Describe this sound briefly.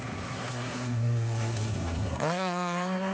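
Rally car engines at full throttle as the cars race past, revving hard.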